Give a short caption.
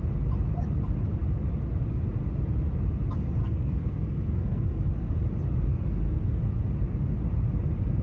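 Steady low rumble of engines and rushing air inside the cabin of an Airbus A320-200 descending on final approach, shortly before touchdown.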